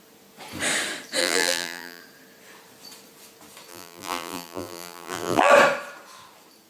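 Shih Tzu puppy barking in play: two short barks close together about a second in, a few small yips, then one loud bark near the end.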